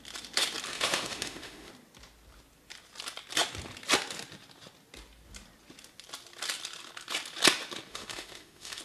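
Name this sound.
card pack wrapper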